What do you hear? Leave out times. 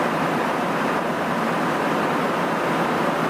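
Steady rush of in-flight cabin noise inside a KC-135 tanker: airflow and engine noise blended into an even, unbroken roar with no distinct tones.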